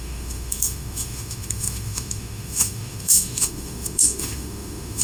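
Clear slime being kneaded and squeezed between the hands, giving a scattered series of sharp clicking pops, two of them much louder about three and a half and four and a half seconds in.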